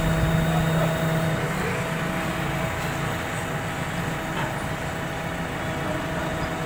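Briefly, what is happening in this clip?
JCB 3DX backhoe loader's diesel engine running steadily while the backhoe arm moves a heavy steel bucket hung on a chain.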